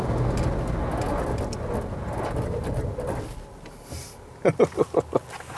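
Ford Ranger's turbo-diesel V6 and tyre noise on a wet road, heard from inside the cabin as the ute slows after its run, dying away about three and a half seconds in. Near the end comes a quick run of five short, sharp sounds.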